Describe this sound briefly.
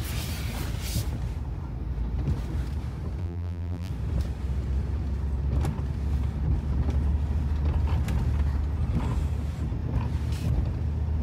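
Steady low rumble of a vehicle driving, heard inside the cab, with a few faint clicks and creaks.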